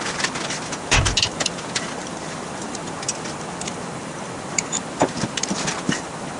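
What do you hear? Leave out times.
Scattered metal clinks and knocks of hand tools on the bare cylinder head of a Jaguar 2.4 L XK6 engine being dismantled.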